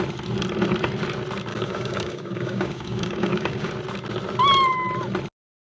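A single cat meow about four and a half seconds in, one short call that dips slightly in pitch, over a steady low hum with faint clicks.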